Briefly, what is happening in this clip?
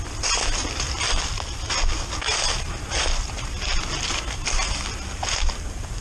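Footsteps crunching through a thick layer of dry fallen leaves at a steady walking pace.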